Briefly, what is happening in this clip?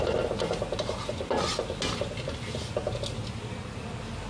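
Spatula scraping and knocking against a wok as the last bits of fried tempe are scooped out.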